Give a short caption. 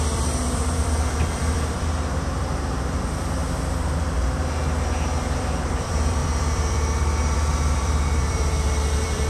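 Hyundai Robex 210 crawler excavator's diesel engine running steadily under load, with faint whining tones coming and going as the hydraulics work the boom and bucket.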